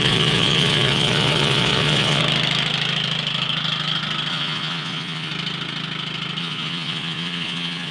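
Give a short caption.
1972 Johnson 25 hp two-stroke outboard motor running in a test tank at a steady idle, freshly rebuilt and running smoothly.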